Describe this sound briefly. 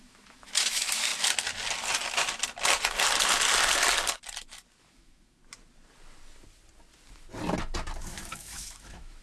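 Paper sheets rustling and crinkling loudly in two long stretches as they are handled and pressed into a ceramic bowl, between small clicks and clinks of things being handled and set down on a wooden table.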